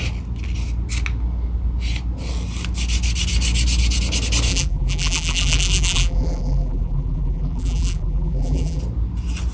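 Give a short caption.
Felt-tip permanent marker scratching across paper in colouring strokes.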